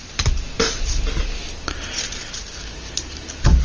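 Yu-Gi-Oh trading cards and booster packs being handled: soft rustling with a few light clicks and taps.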